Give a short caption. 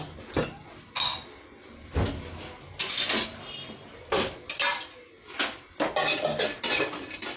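Kitchen utensil clatter: a steel container clinking and a spatula knocking and scraping as dried coconut pieces are stirred in a nonstick kadai.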